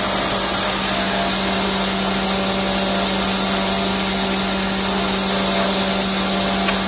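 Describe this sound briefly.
Motor-driven bamboo satay-skewer machine running, a steady hum under a noisy rasp of bamboo being cut and shaped.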